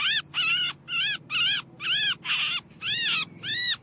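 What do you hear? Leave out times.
Sooty-headed bulbul (kutilang) lure calls in breeding excitement.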